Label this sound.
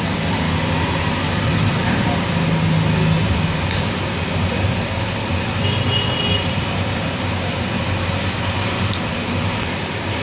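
hum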